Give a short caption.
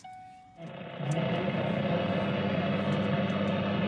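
Car equipment in a 2012 Ford Focus cabin switching on with the ignition on while its body control module is being reprogrammed.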